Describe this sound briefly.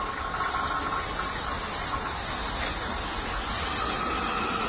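Miniature coal-fired live steam locomotive standing in steam: a steady hiss.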